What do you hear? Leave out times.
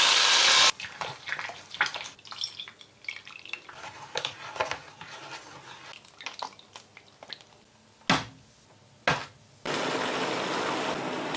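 Food-preparation sounds.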